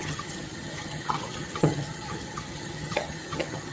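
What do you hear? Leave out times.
Thick blended puree poured from a blender jug into a pot of tomato stew on the stove.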